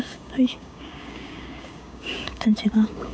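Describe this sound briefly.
Soft murmured or whispered speech in short, low syllables, with faint clicks in between.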